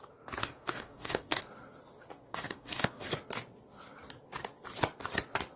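A deck of oracle cards shuffled overhand by hand: a run of short papery card slaps and swishes, a few each second, in an uneven rhythm.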